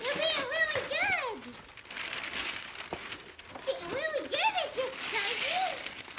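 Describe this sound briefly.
Tissue paper and wrapping paper rustling and crinkling as gifts are pulled from a bag.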